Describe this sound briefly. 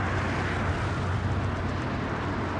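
Boeing 787 jet engines on landing, a steady rush. A low hum early on fades out.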